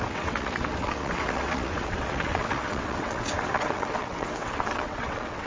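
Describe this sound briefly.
Mountain bike ridden fast over a dirt singletrack, heard from a bike-mounted camera: a steady rumble of tyres on dirt and air over the microphone.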